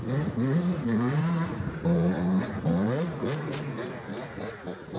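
Suzuki RM two-stroke dirt bike engine being revved up and down over and over, its pitch rising and falling about once a second, with quicker throttle blips in the second half, as the bike claws up a steep icy slope.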